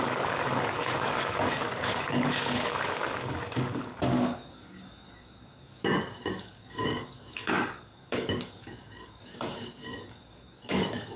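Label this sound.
boiling pot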